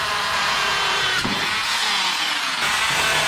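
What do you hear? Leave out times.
Electric drill boring out a bolt hole in the steel tube of an ATV frame with a 6 mm bit. It runs in a few short starts.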